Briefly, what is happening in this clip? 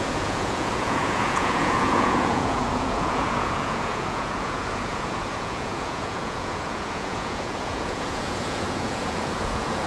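Ocean surf breaking and washing onto a beach.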